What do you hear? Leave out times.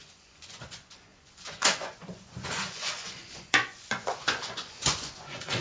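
Handling noise of cables and equipment behind a TV stand: an irregular run of clicks, knocks and rustles as a network cable is worked loose and reconnected.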